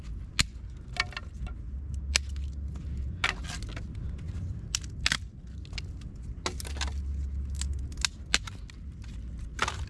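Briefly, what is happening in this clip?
Dry branches being snapped and broken apart by hand, a string of sharp cracks and crunches at irregular intervals, with small twigs rattling in between.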